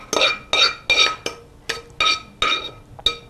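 Metal spoon scraping against a skillet, about two to three short strokes a second with a faint metallic ring, as spaghetti and garlic are scraped out of the pan onto a plate.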